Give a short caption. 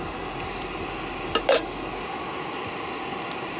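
Chicken rice sizzling in a frying pan on a canister gas stove, stirred with a spatula.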